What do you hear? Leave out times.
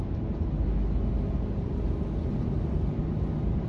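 Steady low drone of a Mercedes-Benz Actros semi-truck's engine and tyres at motorway speed, heard from inside the cab.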